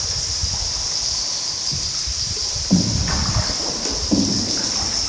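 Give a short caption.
Water lapping and sloshing around a tour boat moving along an underground cave river, under a constant high-pitched hiss, with a few faint murmured voices.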